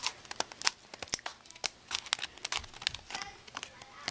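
Clear plastic cube packaging being handled and pried at by hand, giving irregular crinkles and sharp clicks as the package is worked open.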